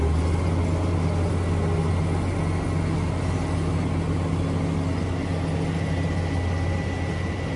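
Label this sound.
bulldozer engine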